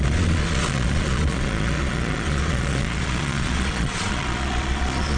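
A sailboat's engine running steadily while under way: a low drone under a rushing hiss of wind and water.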